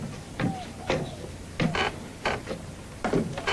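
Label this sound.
footsteps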